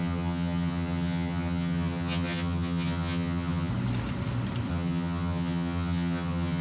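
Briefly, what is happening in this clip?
Steady low hum of a motor-driven fan or appliance. A few light clicks are heard.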